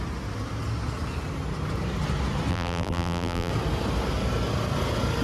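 Road traffic rumble, steady and low, growing gradually louder, with one sharp knock about two and a half seconds in.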